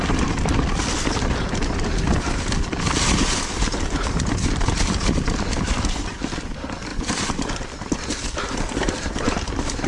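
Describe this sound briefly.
Mountain bike riding a dirt trail: continuous tyre noise with constant rattling and knocking of the bike over bumps and roots.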